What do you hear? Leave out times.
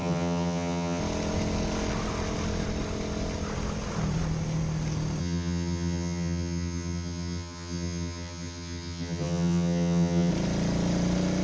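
A 1978 Honda CG 125 motorcycle's single-cylinder four-stroke engine running on the road. Its note rises and falls several times as it speeds up and eases off.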